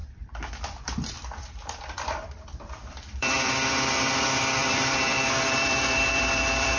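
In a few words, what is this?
hair dryer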